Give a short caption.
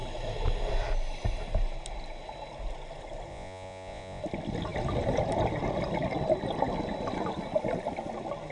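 Scuba regulator exhaust bubbles from the camera-holding diver's own breathing, heard underwater.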